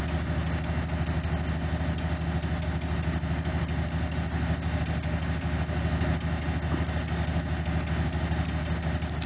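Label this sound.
cricket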